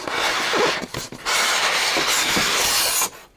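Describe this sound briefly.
Styrofoam sheet rubbing and scraping against the cardboard sides of a box as it is worked loose and pulled out, with small clicks and squeaks.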